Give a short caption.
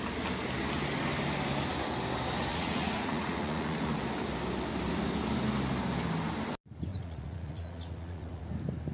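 City street traffic: a steady wash of cars running past on a paved street.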